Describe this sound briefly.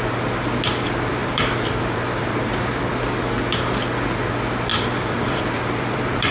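A metal fork clicking against a plate now and then, a dozen or so sharp irregular clicks, as noodles are picked up and eaten, over a steady low hum.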